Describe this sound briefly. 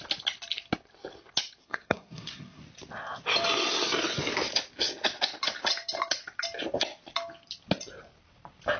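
Close-miked eating of spicy braised crucian carp: wet chewing and many sucking, smacking clicks.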